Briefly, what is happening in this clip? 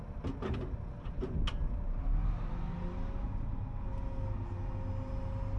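Hammer blows on metal, a dozen or so sharp knocks in quick succession, over a combine engine running steadily.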